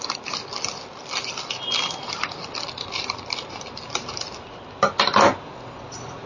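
Scissors snipping and crackling through a plastic courier mailer in short, irregular cuts, then two louder knocks a little after four and a half seconds in as the scissors are set down on the wooden table.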